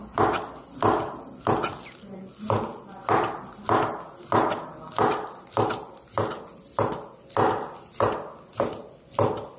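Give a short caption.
A large kitchen knife chopping omelette on a wooden cutting board.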